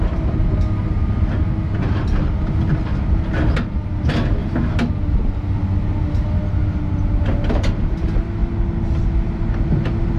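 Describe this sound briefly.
Komatsu PC220LC track excavator's diesel engine running steadily under load, with a scattering of sharp knocks and clanks as the bucket works.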